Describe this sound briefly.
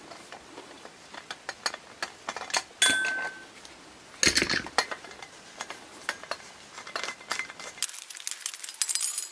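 Metal tools clicking and clinking against a Coleman Peak 1 gasoline stove's fuel tank and valve as a homemade jig and a wrench turn the fuel valve: irregular taps and knocks, a few ringing briefly.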